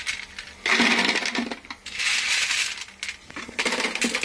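Handfuls of dry, sun-dried potato vadis rattling and clattering as they are scooped off a steel plate and dropped into a plastic jar, in about three bursts.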